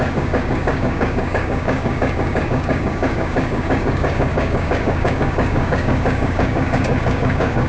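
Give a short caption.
Kenmore top-load washing machine running its agitation cycle with the lid open. The motor hums steadily while the agitator churns the clothes through the water.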